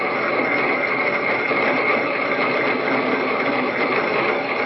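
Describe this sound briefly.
Electric airplane taxiing: a steady whir from its electric motor and turning propeller.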